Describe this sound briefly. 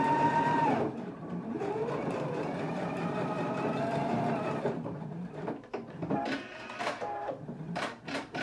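Electric sewing machine stitching a seam.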